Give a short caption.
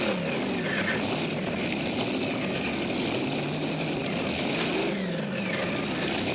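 Multiple supercharged Hemi V8 engines of a four-engine tractor-pulling machine, heard onboard.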